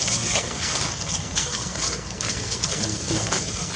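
Outdoor ambience: a steady high hiss with scattered crackles and a low hum, and faint distant voices near the end.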